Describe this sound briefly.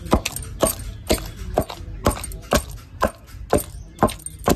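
Wooden pestle pounding tomato-peanut-green chilli chutney in a stone mortar: steady, regular thuds of wood on wet paste and stone.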